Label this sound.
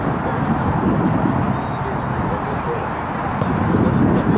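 whistle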